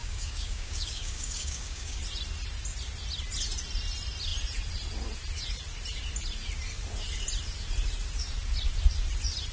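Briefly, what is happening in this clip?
Many small birds chirping continuously: short, high-pitched chirps overlapping throughout, over a steady low rumble.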